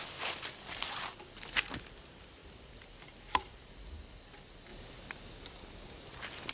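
Footsteps crunching through dry fallen leaves, then one sharp wooden knock about three seconds in as a long log is set down across stakes over the fire. A few sharp clicks follow near the end.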